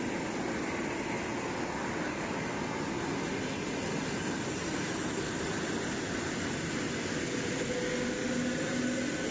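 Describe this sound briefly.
Electric multiple-unit commuter train approaching and passing close by.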